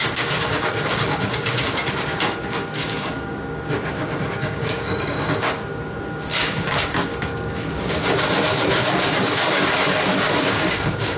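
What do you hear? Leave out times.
A small strip of painted plastic rubbed back and forth by hand on a sheet of sandpaper, a scratchy run of quick strokes as the paint is sanded off.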